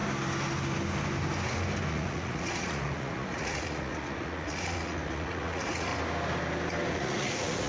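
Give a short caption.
Honda GX25 25 cc four-stroke engine on a Husqvarna T300RH cultivator running.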